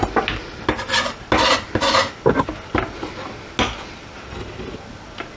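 A kitchen knife and a metal roasting tray knocking and scraping against a wooden chopping board: a quick run of sharp clicks and short scrapes over about four seconds, the loudest knocks about one and a half and three and a half seconds in, as chopped basil is scraped onto the tomatoes.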